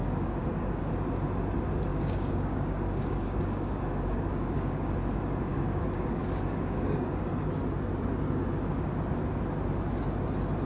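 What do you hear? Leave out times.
Steady low drone of an airliner cabin in cruise flight: engine and airflow noise heard through the cabin, with a few faint clicks.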